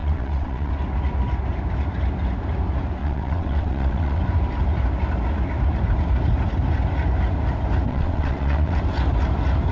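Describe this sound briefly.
Several Alco diesel locomotives running as they haul a freight train slowly past: a steady deep engine rumble.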